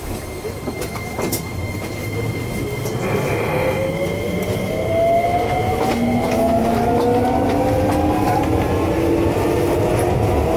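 Electric commuter train pulling away from a station, heard from inside the carriage. Its traction motors whine in several tones that climb steadily in pitch from about three and a half seconds in as the train gathers speed, over a low rumble of the wheels on the track.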